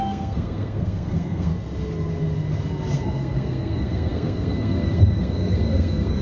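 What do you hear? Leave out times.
A32 electric tram running, heard from inside the passenger car: a steady rumble of wheels on rail.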